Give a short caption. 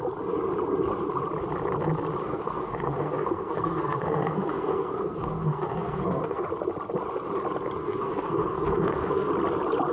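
Muffled underwater water noise picked up by a submerged camera: a steady wash with gurgling.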